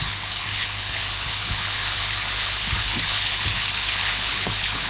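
Diced plum tomatoes and onions sizzling steadily in a hot non-stick frying pan as they are stirred with a spatula, with a few soft taps of the spatula against the pan.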